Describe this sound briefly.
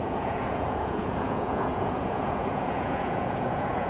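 Steady chorus of cicadas.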